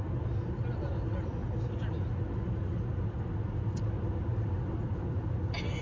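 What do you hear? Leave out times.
Steady low road and engine noise inside the cabin of a moving car.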